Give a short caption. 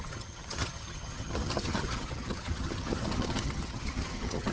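Specialized Stumpjumper Evo mountain bike ridden down a dirt trail: tyres on the ground and the bike rattling over rough terrain in a dense, irregular run of clicks and knocks.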